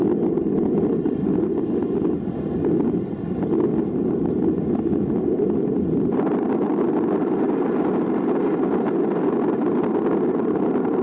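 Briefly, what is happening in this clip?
Rolls-Royce Trent 892 turbofans of a taxiing Boeing 777-300 running with a steady jet roar.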